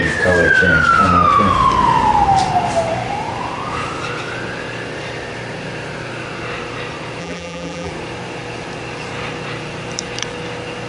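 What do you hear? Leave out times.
Emergency vehicle siren wailing.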